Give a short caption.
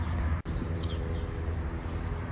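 Small birds chirping on and off, short high calls, over a steady low background hum.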